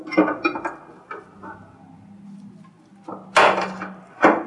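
Plastic top cover piece of a scroll vacuum pump being handled and fitted into place: a few light clattering knocks, then two sharp knocks near the end as it is pressed down onto the pump.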